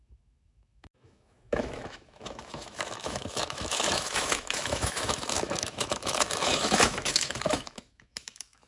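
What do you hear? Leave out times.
Cardboard LEGO set boxes being torn open and the plastic bags of bricks inside crinkling, in two bouts with a short quiet gap between.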